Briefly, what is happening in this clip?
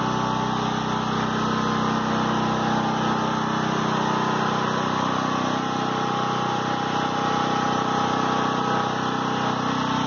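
Caterpillar (CAT) RP5500 portable gasoline generator running at a steady, even speed under load, powering several chest freezers.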